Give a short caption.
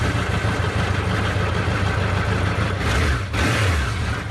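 Suzuki GSX1100S Katana's air-cooled inline-four idling steadily at around 2,000 rpm.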